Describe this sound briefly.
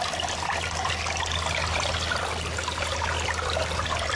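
Water trickling with light, irregular splashing as a hand sifts through a mesh net of small live fish in shallow stream water, over a steady low hum.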